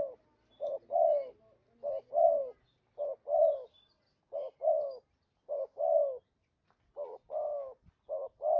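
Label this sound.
dove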